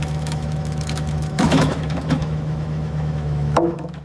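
Mini excavator engine running steadily with small clanks from the arm and bucket, a loud clatter about one and a half seconds in and a sharp knock near the end.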